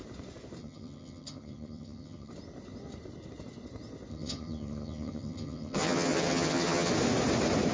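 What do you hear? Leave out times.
Hot-air balloon's propane burner firing.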